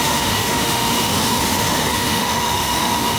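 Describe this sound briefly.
A homemade CNC diamond wire saw running while it cuts through a stone boulder with water cooling the wire. It makes a steady high whine over a broad rushing noise.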